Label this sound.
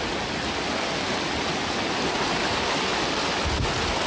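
creek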